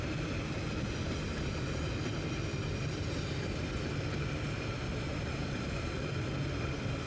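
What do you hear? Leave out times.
Indian Railways NMG goods rake (New Modified Goods wagons) rolling steadily past, a continuous rumble of wheels on the rails.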